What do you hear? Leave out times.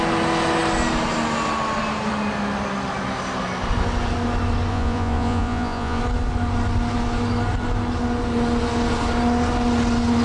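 Heavy farm machinery engines running under load.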